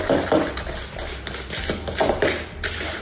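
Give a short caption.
A spoon stirring a wet mixture in a plastic mixing bowl, knocking and scraping against the bowl in quick, irregular strokes.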